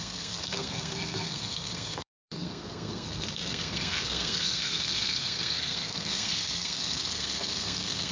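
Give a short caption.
Marinated fish pieces sizzling in hot oil in a frying pan.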